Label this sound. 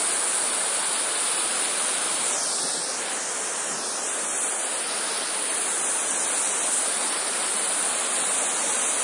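waterfall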